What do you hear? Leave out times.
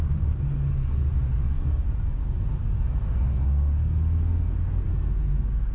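A Corvette C6's Procharger-supercharged LS3 V8 rumbles at low revs, heard from inside the cabin.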